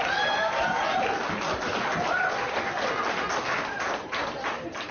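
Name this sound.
audience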